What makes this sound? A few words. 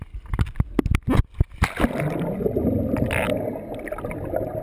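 scuba bubbles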